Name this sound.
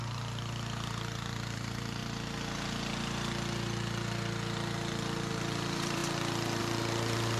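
lawn mower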